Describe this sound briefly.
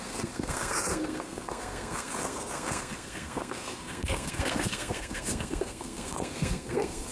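Close-miked biting and chewing of a sausage, egg and cheese bagel sandwich, in irregular bursts of wet mouth sounds and crunches.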